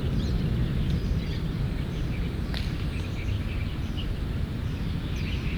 空軍廿二村, 新竹市北區 - Dog and the fighter
Dog sounds, Birds sound, The fighter took off, Playing baseball, Here was the home area of soldiers from China, Binaural recordings, Sony PCM D100+ Soundman OKM II
Hsinchu City, Taiwan, 15 September 2017, 14:46